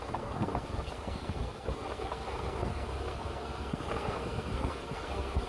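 Motorcycle running steadily along a road, its engine and road rumble heard from on board the bike.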